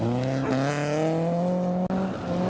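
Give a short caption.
Rally car engines on a dirt slalom course, revved hard and backing off again and again through gear changes and corners, so the engine note keeps climbing and dropping in pitch.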